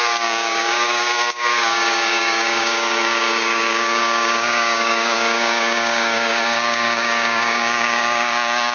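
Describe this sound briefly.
Small gasoline engine of a snowblower running steadily at constant speed.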